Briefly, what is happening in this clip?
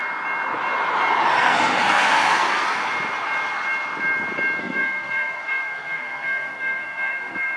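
Air horn of Norfolk Southern 8104, the Lehigh Valley heritage locomotive, sounding as the train approaches: two long blasts, a short one.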